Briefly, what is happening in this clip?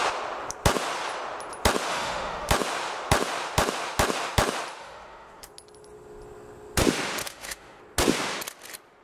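Gunshots, about sixteen sharp cracks, each trailing off in a long echo.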